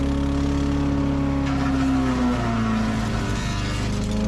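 Small gas engine of a wood chipper-shredder running steadily. A rougher chipping noise comes in about one and a half seconds in, and the engine's pitch sags as it takes the load of a branch being fed, then climbs back up near the end.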